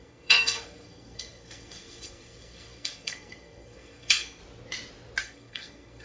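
Canning gear clinking and tapping as it is handled: a sharp clink about half a second in and another about four and a half seconds in, with lighter taps and ticks between.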